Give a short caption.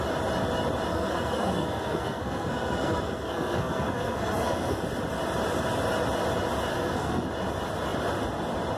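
Double-stack intermodal freight train's well cars rolling past: a steady rumble of steel wheels on the rails.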